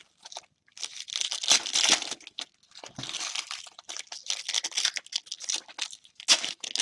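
Foil trading-card pack wrappers crinkling and tearing as the packs are ripped open by hand, in a string of short crackly bursts.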